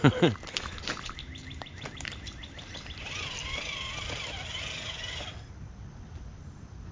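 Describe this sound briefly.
Traxxas TRX-4 RC crawler's electric motor and gear drivetrain whining as it crawls over rocks on Traxx tracks, the pitch rising and falling with the throttle.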